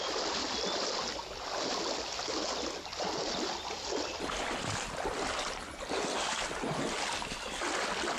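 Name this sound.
footsteps in water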